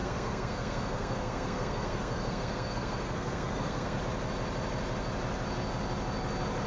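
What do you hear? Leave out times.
Ship's engine room at sea: the large diesel main engine and the diesel generator sets running together in a loud, steady din.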